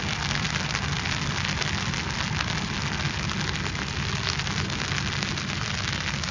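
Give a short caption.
Steady rain falling on an umbrella held over the camera, an even hiss.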